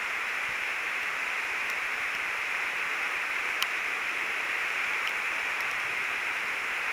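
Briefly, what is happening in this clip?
Steady rush of a waterfall pouring into a river pool, with the river running fast after rain.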